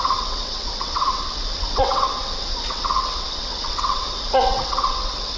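Hornbill calling: a loud harsh call comes twice, about two and a half seconds apart, with shorter trilling notes repeating in between. Behind it runs a steady high drone of insects.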